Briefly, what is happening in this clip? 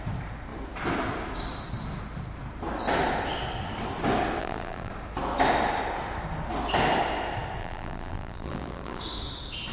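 Squash rally.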